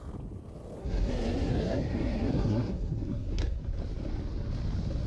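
Wind buffeting the microphone of a camera moving fast downhill, mixed with the rush of a snowboard sliding over packed snow. The noise gets abruptly louder about half a second in.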